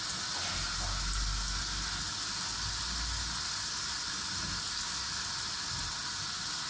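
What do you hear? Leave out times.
Gulab jamun balls deep-frying in a pan of hot oil, a steady sizzle, with a few brief knocks.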